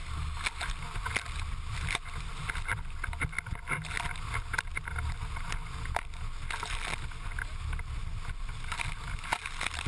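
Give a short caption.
Windsurf board planing at speed: water rushing and spray slapping against the board and rig, with wind buffeting the rig-mounted camera's microphone.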